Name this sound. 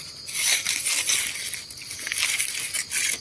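leaf litter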